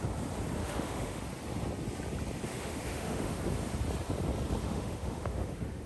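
Sea surf breaking and washing up the sand, with wind buffeting the microphone in a steady low rumble.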